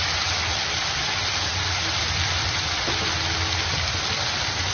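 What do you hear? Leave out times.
Chopped onion, green chilli, capsicum and tomato sizzling in hot oil in a steel kadhai, a steady hiss as the onion browns.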